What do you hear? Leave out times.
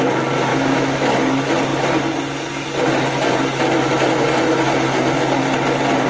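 Cheap 775 DC motor spindle running a 10 mm end mill, cutting a slot across the fins of a small engine cylinder.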